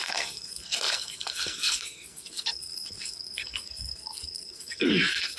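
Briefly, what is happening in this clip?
Soft footsteps and the rustle of a cloth sheet being carried across dusty concrete, over a steady high chirring of crickets.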